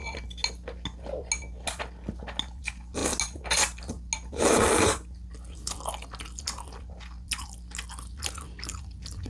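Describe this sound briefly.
Close-miked mouth sounds of a person eating instant ramen noodles and a side dish.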